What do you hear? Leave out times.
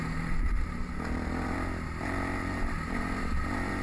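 Onboard sound of a motocross bike's engine, revving up and down over and over as the bike accelerates and backs off around a dirt track.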